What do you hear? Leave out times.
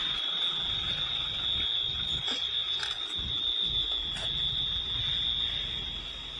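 High-pitched alarm sounding one continuous steady tone, over low background noise.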